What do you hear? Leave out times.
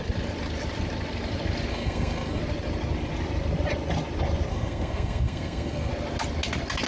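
A car engine running low and steady while the tyre rolls over objects, with sharp cracks of them breaking under the wheel spread through, and liquid spilling.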